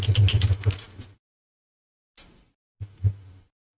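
Computer keyboard typing: a quick run of keystrokes in the first second or so, then two short, fainter bursts of keys in the second half.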